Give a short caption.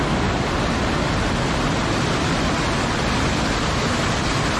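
Steady, loud rush of water tumbling over rocks in a cascading stream.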